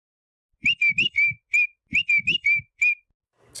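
A short whistled tune: two matching phrases, each of four quick notes followed by a single held note, with soft low thumps under the notes.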